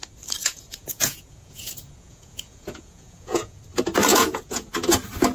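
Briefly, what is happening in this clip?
Hands adding pink foam flower cutouts, sequins and glitter onto glossy slime in a glass tray. The sound is scattered light taps and clicks.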